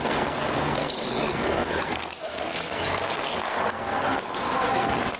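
Floor hockey play: repeated sharp clacks of plastic sticks and ball hitting each other and the floor, with running footsteps and occasional shouts from the players.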